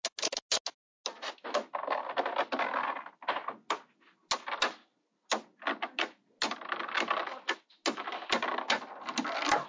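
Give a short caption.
Small magnetic balls snapping onto a magnetic-ball wall with sharp clicks, as strips and stacks of balls are pressed into place, with stretches of grainy rattling from the loose balls in between.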